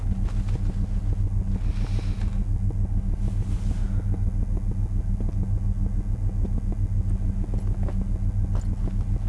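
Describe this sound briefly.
A steady low rumbling drone.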